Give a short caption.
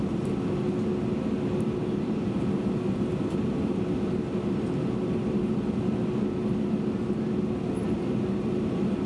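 Cabin noise of an Airbus A321-200 on the ground, with its engines at low power: a steady drone with a constant hum of two low tones.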